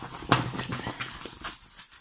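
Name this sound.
canvas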